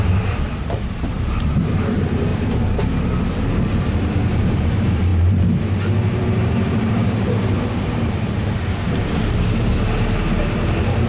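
Tour bus engine and road noise heard from inside the moving bus: a steady low drone with a faint whine slowly rising in pitch as it gathers speed.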